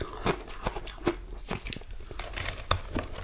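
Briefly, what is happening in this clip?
A person biting and chewing mouthfuls of fluffy shaved ice taken by the spoonful: a close, dense run of crunches.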